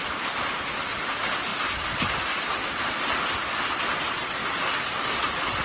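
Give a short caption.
Steady rain falling on a porch roof and wet paving.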